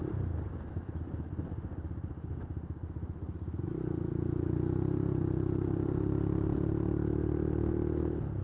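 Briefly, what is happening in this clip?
Motorcycle engine running under way.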